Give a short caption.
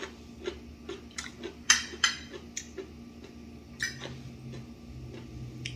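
Metal fork and spoon clicking and scraping against a plate while food is cut and scooped up, in scattered light clicks at irregular intervals.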